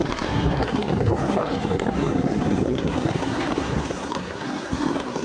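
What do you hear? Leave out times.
Hard scooter wheels rolling over rough asphalt.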